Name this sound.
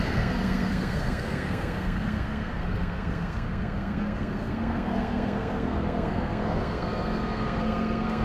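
engine hum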